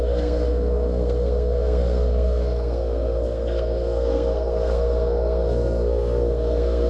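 A boat's motor running with a steady, even hum.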